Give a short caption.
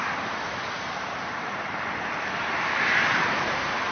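Road traffic: a steady hum of tyres and engines.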